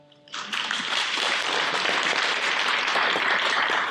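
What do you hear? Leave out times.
The last acoustic guitar chord dies away.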